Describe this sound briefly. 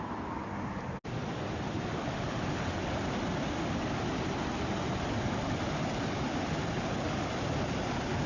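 Floodwater rushing down a swollen creek.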